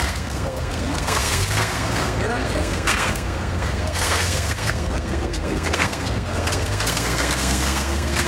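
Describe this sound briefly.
Busy loading-area sound.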